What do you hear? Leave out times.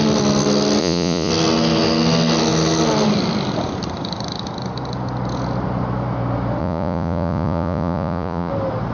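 A motor vehicle engine.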